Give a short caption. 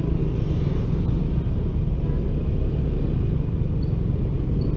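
Honda ADV 150 scooter underway at road speed: steady wind rush on the microphone, with engine and road noise beneath it.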